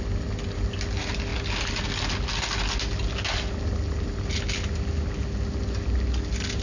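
Dry block of instant ramen noodles being crushed and broken by hand, in several short crunching bursts, over the steady low bubbling of a saucepan of water at a rolling boil.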